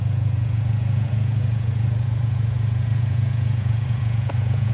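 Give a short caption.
A 2017 Polaris Slingshot's 2.4-litre four-cylinder engine idling steadily through a custom exhaust.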